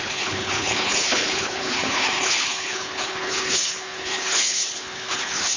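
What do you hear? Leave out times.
Automatic rebar mesh welding machine running.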